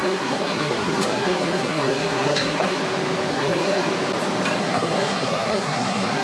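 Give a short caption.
Steady mechanical hum of an engine assembly hall, like ventilation or machinery running.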